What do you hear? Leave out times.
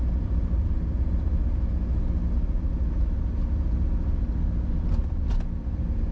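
Steady engine drone and low road rumble from a vehicle cruising at an even speed on an asphalt road.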